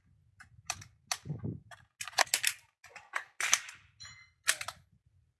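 A scoped .22 rimfire rifle fired repeatedly: a string of sharp cracks, the loudest about a second apart.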